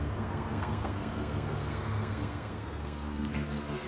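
Bus's diesel engine running steadily at a stop. A few short high-pitched squeaks come near the end.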